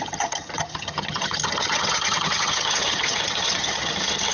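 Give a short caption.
Wilesco toy steam engine running, a rapid mechanical ticking and clatter mixed with steam hiss.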